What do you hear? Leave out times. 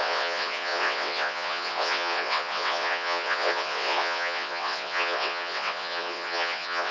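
Steady running water, like a trickling stream.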